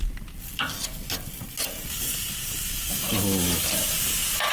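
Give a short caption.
Marinated steaks sizzling on the hot grates of a gas grill.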